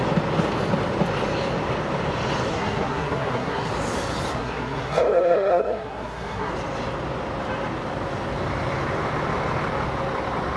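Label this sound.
steam train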